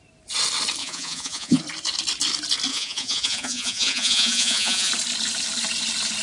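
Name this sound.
water tap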